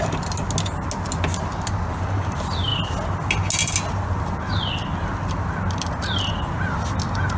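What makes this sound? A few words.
bird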